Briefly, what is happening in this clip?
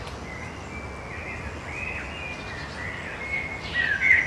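Small birds chirping in repeated short phrases, several louder bursts among quieter ones, over a faint steady background hiss.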